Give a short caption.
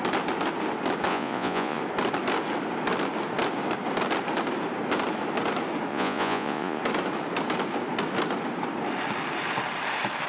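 Mascletà firecrackers going off.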